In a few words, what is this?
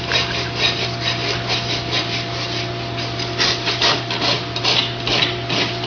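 hoof rasp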